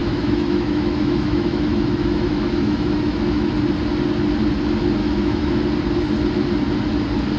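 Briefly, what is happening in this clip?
Jet airliner cabin noise during taxi: the engines at low taxi power and the cabin air running steadily, a constant drone with a steady low hum, neither rising nor falling.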